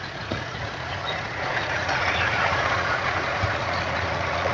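Fiat 480 tractor's diesel engine idling faintly with a steady low hum.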